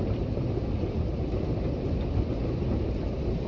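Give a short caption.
Steady rain falling on a street and yard, an even hiss with a low rumble underneath.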